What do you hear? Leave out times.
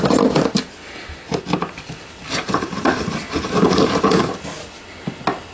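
A screwdriver undoing the cover screws of an SEL EM-25 military radio's metal control box: irregular scratching and small clicks as the blade works in the screw slots.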